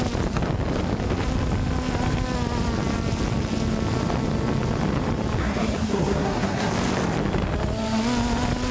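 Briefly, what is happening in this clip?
Electric motors and propellers of a radio-controlled aircraft, heard from its onboard camera, humming steadily with a pitch that rises and falls several times as the throttle changes. Wind rushes across the microphone throughout.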